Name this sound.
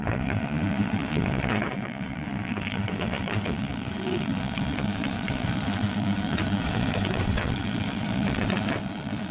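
boat engine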